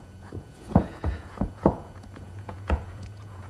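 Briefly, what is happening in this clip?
Hickory handle being tapped home into a glued bubinga croquet mallet head.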